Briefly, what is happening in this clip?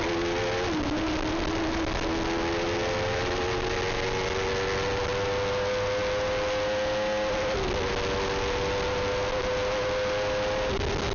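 Kawasaki ZX-10R inline-four motorcycle engine in a BDN S3 sports racing car running hard, heard from the cockpit over loud wind and road noise.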